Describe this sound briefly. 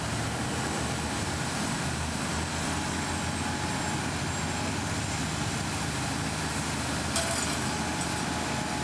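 Concrete pump truck's engine running steadily to drive the hydraulics as the boom folds down.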